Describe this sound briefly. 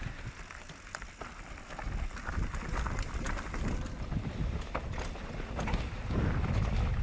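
Downhill mountain bike rolling off and picking up speed on a dirt trail.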